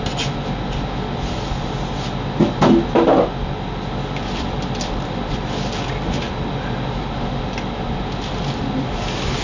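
Packing being pulled out of a large cardboard box: a quick cluster of knocks and scrapes from foam and cardboard about two and a half seconds in, then a few faint clicks. A steady low hum runs underneath.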